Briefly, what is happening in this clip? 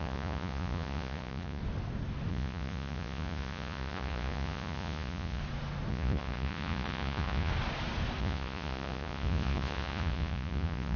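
Surf washing on the shore, with wind rumbling on the microphone; the wash swells a couple of times.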